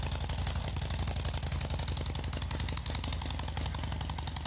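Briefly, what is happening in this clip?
Harley-Davidson V-twin engine running at a steady idle just after start-up, through mufflers whose baffles have been drilled through for a louder Harley sound. The air intake is loud alongside the exhaust.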